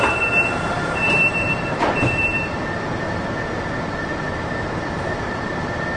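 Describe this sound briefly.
Fuzhou Metro Line 4 driverless train at a station platform.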